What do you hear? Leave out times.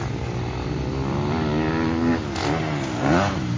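Motocross dirt bike engines revving hard and dropping back through the gears, the pitch climbing and falling again and again.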